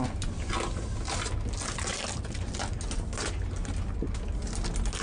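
Mould and brown paper-sack wrapping being peeled and torn off a freshly set plaster reindeer casting: irregular crackling, tearing and paper rustling with scattered sharper cracks, busiest about one and a half seconds in.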